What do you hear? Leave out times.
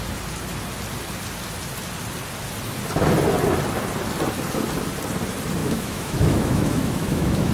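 Steady rain falling, with thunder rumbling in two long rolls.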